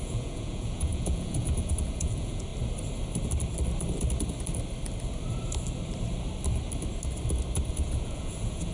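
Computer keyboard keys clicking in short, irregular runs as text is typed, over a steady low background rumble.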